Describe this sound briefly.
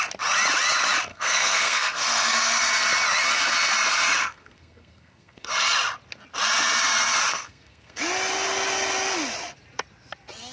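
Electric motors of a Huina remote-control toy excavator whining in short start-stop runs as it works the arm and bucket, the pitch rising and falling with each move.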